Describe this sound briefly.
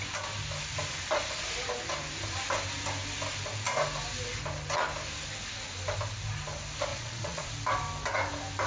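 Cauliflower and beef liver stir-frying in a pan, sizzling steadily, with irregular clinks and scrapes of a spatula stirring them.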